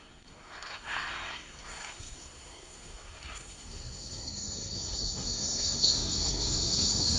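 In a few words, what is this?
insects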